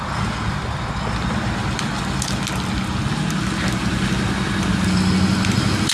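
A brief burst of TV-static hiss with a tone, then a pickup truck's engine running steadily and slowly getting louder as it pulls on a line across the lawn. Near the end a loud, sudden crash.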